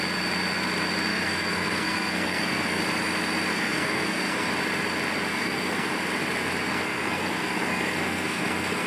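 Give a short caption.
Massey Ferguson 8460 tractor's six-cylinder diesel engine running steadily under load while pulling a manure spreader as it spreads muck, with a thin high whine over the engine.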